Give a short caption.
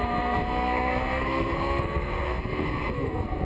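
Kawasaki GPZ 500's parallel-twin engine pulling along the road, its note climbing and dropping back over and over as the bike accelerates and changes gear, with steady wind rush at speed.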